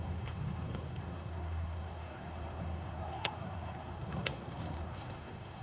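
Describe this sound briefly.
Metal clinks and jingles of a steel anchor cable, quick-release ring and dog-proof raccoon trap being clipped together by hand.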